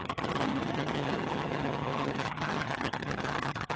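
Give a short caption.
Stunt cars' engines racing around the arena, very loud and distorted.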